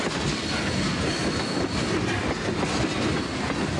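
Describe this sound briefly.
Freight cars rolling past close by: a steady, loud rumble of steel wheels on rail with clickety-clack over the rail joints.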